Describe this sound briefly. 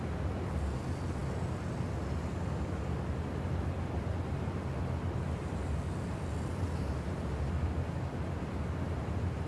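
A steady low engine drone.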